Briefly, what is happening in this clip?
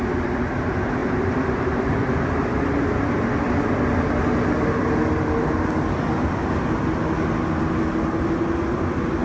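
Montreal Metro AZUR rubber-tyred train heard from inside the car as it pulls out of a station and runs through the tunnel.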